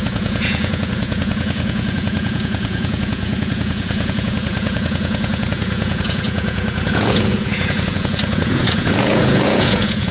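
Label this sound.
ATV engine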